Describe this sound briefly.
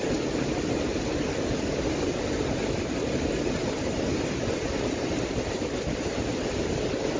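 Steady rushing noise of typhoon wind and rain, with the wind buffeting the microphone in uneven low rumbles.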